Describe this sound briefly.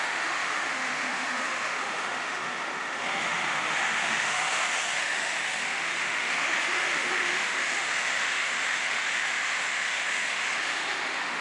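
O gauge model trains rolling on the layout's track.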